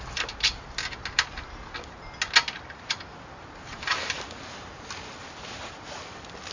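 Scattered light clicks and clinks of small metal parts being handled and fitted onto the wheel axle of an off-road floor jack: a wheel, washer and bolt.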